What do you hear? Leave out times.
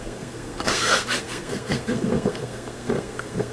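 A bald cap being stretched and pulled down over the head.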